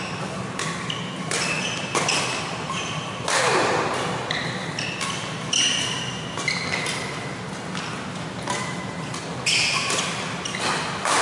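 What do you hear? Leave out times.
Badminton doubles rally: rackets striking the shuttlecock again and again.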